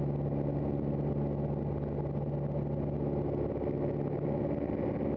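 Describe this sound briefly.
RV-6's piston aero engine and propeller running steadily, heard from inside the cockpit as an even drone.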